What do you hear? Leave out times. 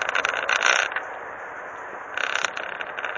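Daiwa Super Tanacom S600 electric fishing reel winding in line under load.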